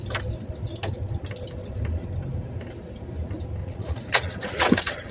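Vehicle engine running with a steady low rumble, heard from inside the cab, with scattered light clicks and rattles that grow busier near the end.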